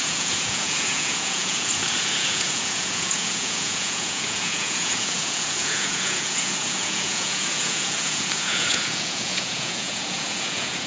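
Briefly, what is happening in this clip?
Steady outdoor background hiss with a few faint, brief sounds now and then.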